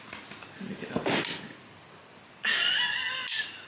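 A sharp click about a second in, then a brief high-pitched vocal "ooh" of admiration near the end, closing on a second click.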